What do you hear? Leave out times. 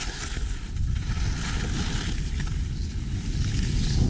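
Wind rushing over an action camera's microphone during a ski descent.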